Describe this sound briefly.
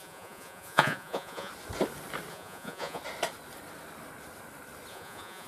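Handling sounds at a table.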